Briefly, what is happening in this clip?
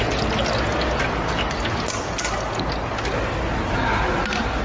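Metal mesh skimmer scraping and clinking against a deep fryer as the frying oil is skimmed.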